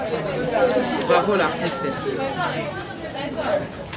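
Speech only: people talking, with no other sound standing out.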